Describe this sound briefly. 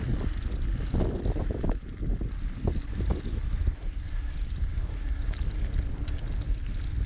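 Mountain bike rolling over a dirt trail: irregular rattles and knocks from the bike over rough ground, with wind rumbling on the camera microphone.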